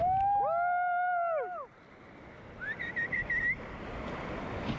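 Whitewater rapids rushing, with two long, high-pitched calls overlapping over the first second and a half, each rising, holding and falling away. A short warbling whistle follows near the middle.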